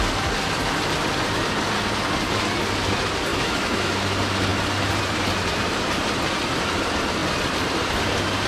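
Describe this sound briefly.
Mountain stream water rushing over rocks, a steady, loud hiss with no break.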